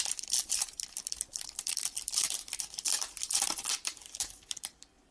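Foil wrapper of a 2020 Topps Allen & Ginter Chrome trading-card pack crinkling and tearing as it is ripped open by hand, in many short crackles, loudest about three seconds in, then dying away near the end.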